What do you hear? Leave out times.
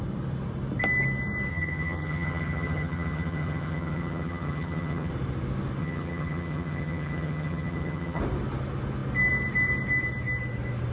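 Power liftgate of a Lexus TX closing.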